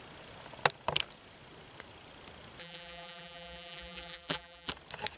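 Wood campfire crackling, with irregular sharp pops over a faint steady hiss.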